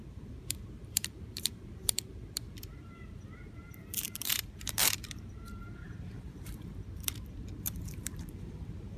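Wooden woodpecker tape-dispenser automaton: sharp wooden taps, about two a second at first and again near the end, as the woodpecker pecks the trunk. About halfway through comes a louder rasping burst as cellophane tape is pulled off the reel.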